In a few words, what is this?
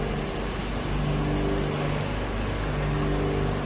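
deep fryer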